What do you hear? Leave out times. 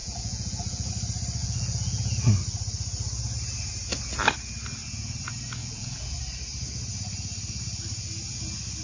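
Insects chirping steadily over a low steady rumble.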